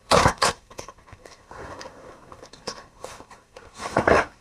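Thin cardboard product box being opened by hand: flaps and tabs pulled and bent, with short crackling and scraping rustles of paperboard, the loudest about half a second in and a few more near the end.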